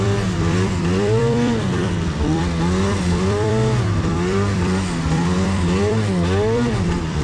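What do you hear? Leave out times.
Arctic Cat Catalyst snowmobile's two-stroke engine, close up, revving up and down again and again as the throttle is worked through deep snow.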